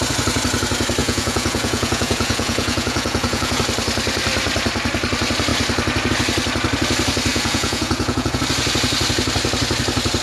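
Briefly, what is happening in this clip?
Engine-driven homemade circular sawbench running steadily while its large blade rips a trembesi (rain tree) log into boards. Under the even beat of the engine, the hiss of the blade in the wood rises and falls as each pass is fed through.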